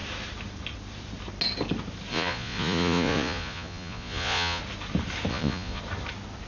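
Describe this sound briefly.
A whisky taster's mouth and breath sounds while holding a sip on the tongue.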